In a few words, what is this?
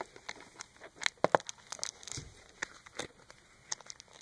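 plastic packaging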